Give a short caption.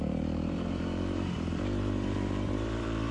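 Dirt bike engine under way on a trail.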